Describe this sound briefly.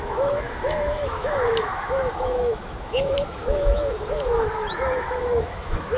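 Fixed-spool reel being wound while a hooked bream is played in.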